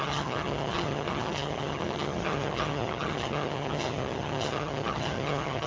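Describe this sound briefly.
Archive recording of a Gresley three-cylinder steam locomotive hauling an express at speed.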